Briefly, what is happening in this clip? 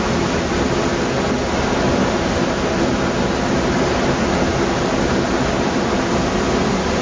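Ponytail Falls, a waterfall in full spring flow, plunging into its pool close by: a loud, steady rush of falling water that never lets up.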